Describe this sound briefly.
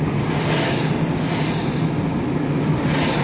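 Steady engine and tyre drone heard from inside a moving car's cabin.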